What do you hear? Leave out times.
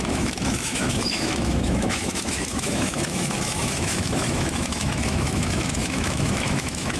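Twin-shaft industrial shredder grinding up a motor scooter: a steady motor drone under dense crunching and cracking of plastic body panels and metal parts being torn between the cutter discs.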